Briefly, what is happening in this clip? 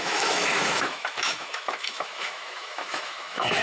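Plastic case halves of a Brother XR3340 sewing machine being handled and split apart: scattered sharp clicks and light knocks of plastic.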